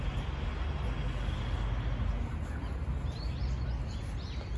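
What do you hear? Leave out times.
Small birds chirping in the trees.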